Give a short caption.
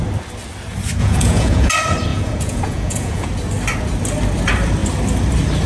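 Metal clanks and knocks from a motorcycle being rolled off its steel shipping-crate rails.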